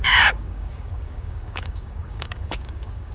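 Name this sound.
jay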